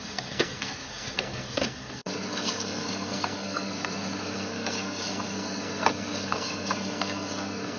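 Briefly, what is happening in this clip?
Meat curry sizzling in an open aluminium pressure cooker while it is stirred with a wooden spoon, with scattered clicks of the spoon against the pot. It opens with a few sharp clicks as the cooker's lid and pressure weight are handled, and the sizzling gets louder in steps.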